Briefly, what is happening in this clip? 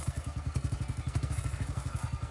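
Motorcycle engine running with a rapid, even exhaust beat as the bike rides along.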